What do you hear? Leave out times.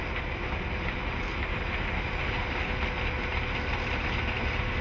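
DD14 rotary snowplow locomotive running with its diesel engines and rotary snow blower working, throwing snow off the track. The steady mechanical noise, with a steady whine in it, grows gradually louder as the plow approaches.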